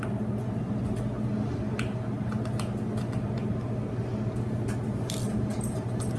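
Small, sparse clicks and ticks of a precision screwdriver and tiny screws working on a Kindle's circuit board, over a steady low hum.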